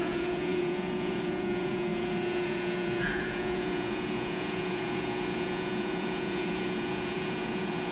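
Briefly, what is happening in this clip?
Ship's deck crane powering up from its cab.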